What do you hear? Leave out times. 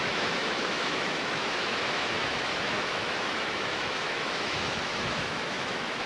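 Sea surf washing and hissing steadily.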